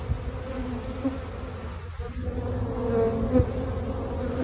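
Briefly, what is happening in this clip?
Honey bees buzzing around their clustered colony: a steady hum of many wings, with single bees now and then flying close past, their buzz bending up and down in pitch.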